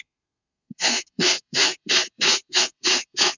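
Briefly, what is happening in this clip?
Sanding block rubbed by hand back and forth over a ceramic tile coaster, scrubbing off the printed wording on its surface.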